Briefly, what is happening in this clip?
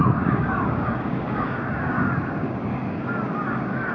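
A crowd of crows calling, many short calls overlapping without a break, over a steady low rumble.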